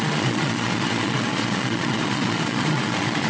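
Chopped onion and garlic sizzling in oil in a nonstick frying pan on medium heat, with a steady low rumble underneath.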